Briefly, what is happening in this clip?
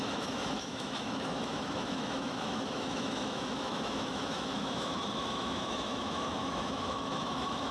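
A MUNI light-rail train pulls out of the underground platform, running with a steady rumble and a whine.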